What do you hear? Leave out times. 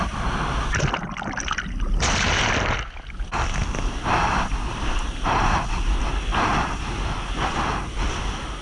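Seawater splashing and sloshing around a surfboard being paddled out through broken waves.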